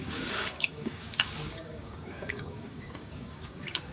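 Pressure cooker heating on a gas burner: a steady hiss with a few scattered sharp ticks.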